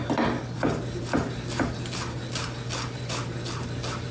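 Chef's knife chopping fresh curly parsley on a wooden cutting board: a run of knocks about two a second, the first few loudest.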